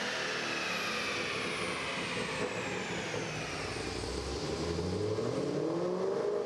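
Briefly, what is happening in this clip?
Heads-and-cam 6th-gen Camaro V8 making two full-throttle dyno pulls through its Kooks headers and Corsa exhaust.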